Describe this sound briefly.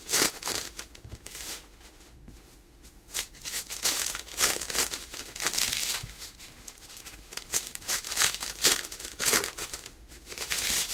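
Plastic wrappers of basketball trading card packs being torn open and crumpled, in repeated spells of crinkling with short pauses between.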